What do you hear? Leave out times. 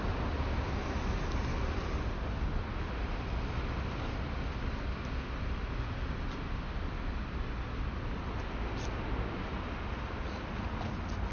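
Steady rumble of city road traffic.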